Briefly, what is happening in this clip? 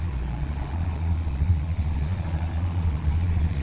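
Street traffic.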